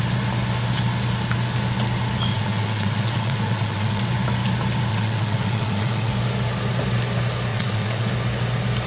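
A steady low hum, with faint scrapes and light clicks of a wooden spatula stirring thick masala paste in a stainless steel pan.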